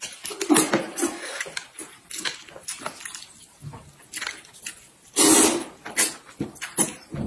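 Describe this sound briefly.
A man eating stir-fried noodles with chopsticks: irregular short slurps and chewing noises with small clicks of chopsticks on a plate, separated by quiet gaps.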